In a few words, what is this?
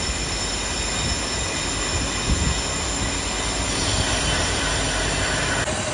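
drill press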